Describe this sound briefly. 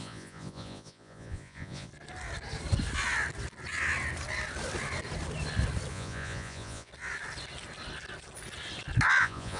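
A flock of house crows cawing at irregular intervals.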